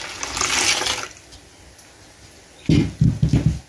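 Water pouring from a glass jug onto juá bark shavings in a stainless steel bowl, stopping just over a second in; about three seconds in comes a quick run of loud dull thumps.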